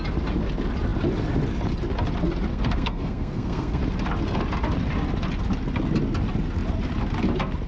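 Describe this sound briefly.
Massey Ferguson 711 potato harvester working behind a Massey Ferguson 35X tractor: a steady mechanical clatter of its moving parts and the rotating picking table carrying soil, stones and potatoes, with many small knocks over the low hum of the tractor engine.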